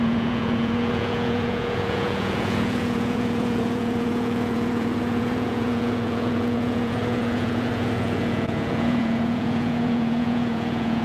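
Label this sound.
leaf blower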